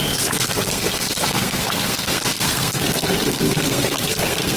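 Thick stew simmering in a cast-iron Dutch oven over a wood campfire: a steady bubbling with many small, irregular pops and crackles.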